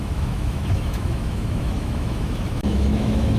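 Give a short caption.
Steady low rumble of street traffic.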